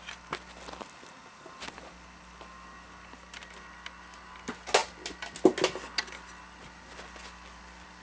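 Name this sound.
VCR circuit board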